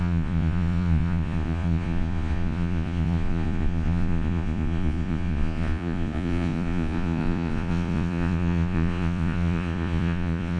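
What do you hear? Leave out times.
Freight cars of a mixed freight train rolling past: a steady rumble of wheels on rail.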